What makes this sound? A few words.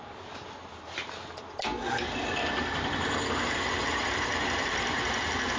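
drill press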